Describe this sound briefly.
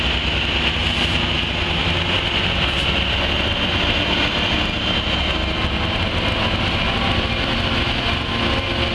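Sounder commuter train passing.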